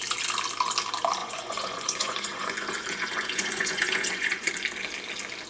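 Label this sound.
pouring coffee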